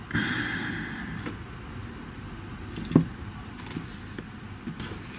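Hands handling a hair straightener's heater plate and element assembly: a brief rubbing scrape starting about half a second in, then a few small clicks and taps, the sharpest just after three seconds.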